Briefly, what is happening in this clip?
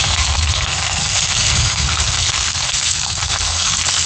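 Potato pieces frying in hot oil in a metal kadai, a steady loud sizzle with fine crackling, as a metal spatula stirs them.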